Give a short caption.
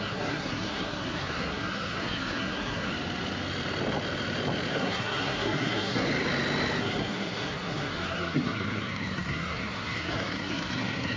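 KTM 890 Adventure R's parallel-twin engine running under way, its pitch rising and falling with the throttle, over steady wind noise on the microphone.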